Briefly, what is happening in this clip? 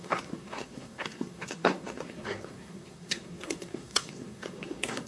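Close-miked eating sounds of creamy fettuccine: wet chewing and mouth clicks.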